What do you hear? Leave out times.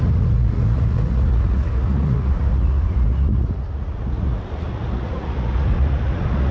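Street traffic: a motor vehicle's engine rumbling low for much of the time.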